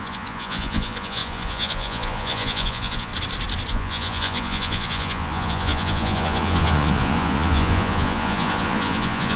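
Hand file scraping the end of a piston ring in quick repeated strokes, filing one end to open up the top ring's end gap. The strokes begin about half a second in and stop just before the end.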